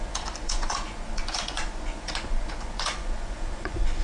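Typing on a computer keyboard: a run of irregular, separate keystrokes.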